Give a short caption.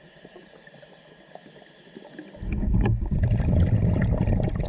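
Scuba diver's breathing heard underwater: exhaled bubbles from the regulator gurgle and rumble in long surges.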